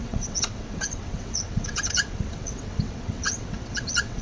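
Dry-erase marker squeaking on a whiteboard as words are written: a faint run of short, high squeaks, one stroke after another with brief pauses between.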